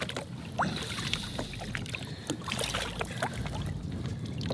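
Water lapping and splashing at the side of a boat, with many small scattered splashes and knocks, as a zander is held in the water by hand and let go.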